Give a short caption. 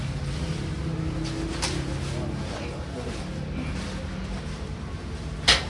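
Used clothes being handled and held up out of a pile, over a steady low hum.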